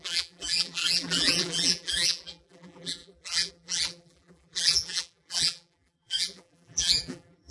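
Young lovebird shrieking in short, high-pitched squawks about two a second while it is grabbed by hand in a wire cage: distress calls at being handled.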